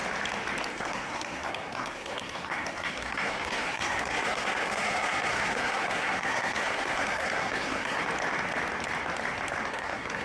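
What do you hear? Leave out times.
Audience applauding, a dense patter of many hands clapping.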